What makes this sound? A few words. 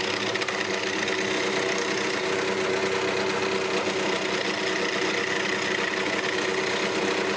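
wood lathe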